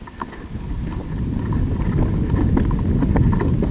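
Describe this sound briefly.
Mountain bike riding down a rough trail: a steady rumble of wind and tyre noise on the camera's microphone.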